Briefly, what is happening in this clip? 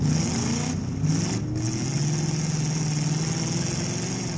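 Demolition derby car's engine heard from inside the gutted cab, revving up and down again and again as the car is driven, over a steady high hiss.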